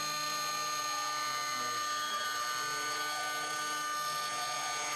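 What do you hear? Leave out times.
6090 CNC router's spindle running with a fine end mill carving relief into a metal coin blank: a steady whine of several tones over the cutting noise.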